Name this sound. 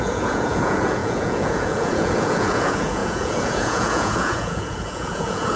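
subway train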